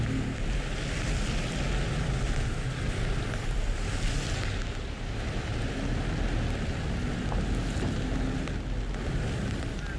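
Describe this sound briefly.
Car driving in the rain, recorded by a dashcam: a steady low rumble of engine and tyres on the wet road under an even hiss of rain.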